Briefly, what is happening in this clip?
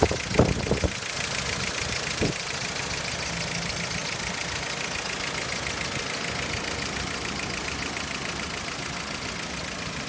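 Mitsubishi Jeep J3's carburetted four-cylinder petrol engine idling steadily with an even pulse, heard with the bonnet open.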